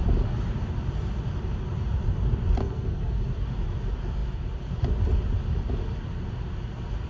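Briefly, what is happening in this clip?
Low rumble of a vehicle on the move at road speed.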